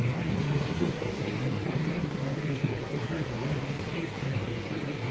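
A steady low rumble of outdoor background noise at an even level.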